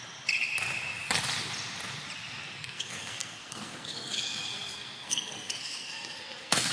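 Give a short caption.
Volleyballs being struck and hitting the court in a large, echoing gym.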